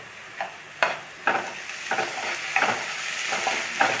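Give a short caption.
Steel spoon stirring chopped onions, green chillies and freshly added ginger-garlic paste frying in oil in a nonstick kadai, knocking and scraping against the pan.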